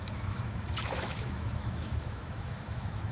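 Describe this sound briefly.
Carp splashing in shallow floodwater, four brief splashes spread across the stretch, over a low steady outdoor rumble with small birds chirping now and then.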